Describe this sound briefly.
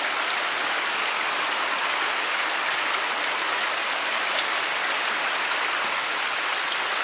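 Mountain stream rushing steadily, with a few faint brief crackles over it.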